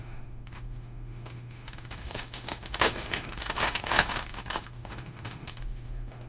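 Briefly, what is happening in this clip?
Foil trading-card pack wrapper being torn open and crinkled, with cards sliding and shuffling in the hands.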